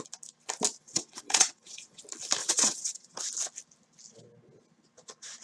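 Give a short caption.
Wrapped trading-card packs and their cardboard box being handled by hand: irregular short rustles, crinkles and clicks.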